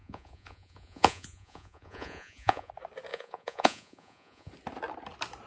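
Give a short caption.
Intermittent clicks, taps and rustling from plastic toy lightsaber pieces and their packaging being handled, with a few sharper clicks standing out.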